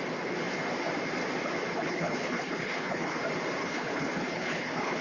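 Steady watery hiss and bubbling from the aerated water of a shrimp-rearing bucket, with faint scattered crackles and a faint steady high tone underneath.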